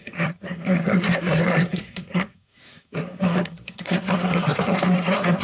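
Hand-cranked drill turning a twist bit into hardwood, its gear wheel rattling as it is cranked. There are two spells of cranking, with a short pause a little before halfway.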